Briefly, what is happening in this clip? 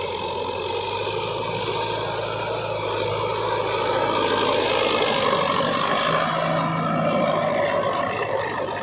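Sonalika tractor's diesel engine running under load as it pulls a rotavator through wet paddy soil.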